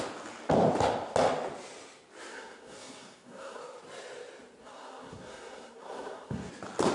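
A flying kick thuds into a standing training dummy and the person crashes down to the carpeted floor, a burst of several knocks and thuds in the first second and a half. Quieter scuffling and hard breathing follow, then two more thuds near the end.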